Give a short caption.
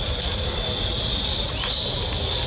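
Outdoor ambience.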